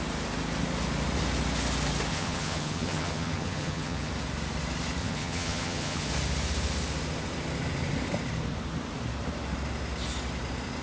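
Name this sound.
truck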